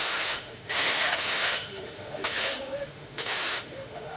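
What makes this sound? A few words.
shovel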